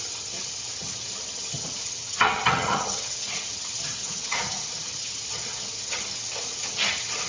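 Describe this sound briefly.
Chopped onion sizzling steadily in hot olive oil in a frying pan as it starts to soften.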